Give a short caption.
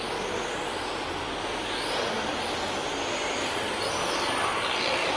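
Several 1:10 electric touring RC cars with 17.5-turn brushless motors racing on carpet: a steady whir of motors and tyres with short rising and falling whines as cars pass.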